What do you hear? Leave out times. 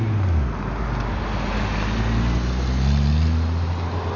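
Several sports-car engines revving and accelerating as cars drive past one after another, their pitch rising and falling.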